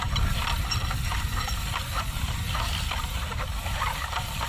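Wind buffeting the microphone as a steady low rumble, with short scattered calls of birds in the distance.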